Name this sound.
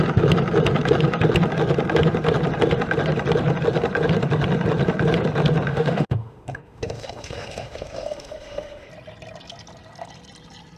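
water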